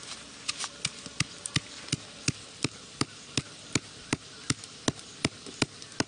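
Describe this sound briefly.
Stone pestle pounding whole peppercorns and seeds in a stone mortar: a few loose taps.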